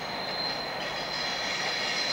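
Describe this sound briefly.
Pair of Class 69 diesel locomotives approaching on curved track.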